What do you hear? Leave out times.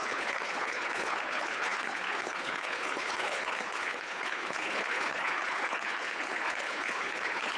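Audience applauding steadily.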